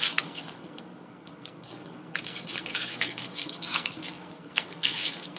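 Thin clear plastic film and screen-protector sheets crinkling and crackling in the hands as they are unwrapped, in several short bursts with a quieter pause about a second in.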